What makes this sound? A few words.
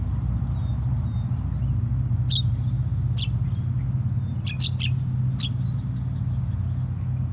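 myna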